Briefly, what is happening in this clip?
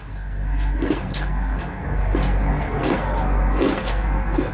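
A person chewing and eating with their fingers.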